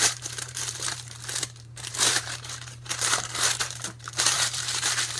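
Thin plastic piping bag filled with whipped soap crinkling in irregular rustles as gloved hands handle and twist it, along with the disposable plastic gloves. A steady low hum runs underneath.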